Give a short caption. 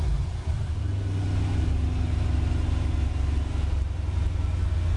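A 1988 Ford Mustang GT's 5.0-litre (302 cu in) small-block V8, exhausting through Mac Pro dump mufflers, idling and heard from inside the cabin.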